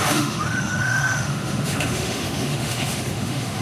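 Water scooped from a clay jar with a plastic bowl and poured over noodles in a steel bowl, splashing and trickling, with a short knock just after the start.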